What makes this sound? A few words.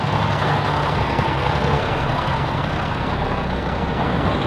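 truck engine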